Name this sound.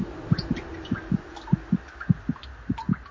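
heartbeat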